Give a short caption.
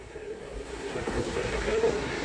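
Electric multiple-unit train passing close by.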